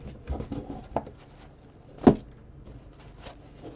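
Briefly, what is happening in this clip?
Cardboard boxes being handled: scattered taps and knocks.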